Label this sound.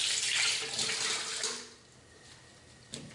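water tap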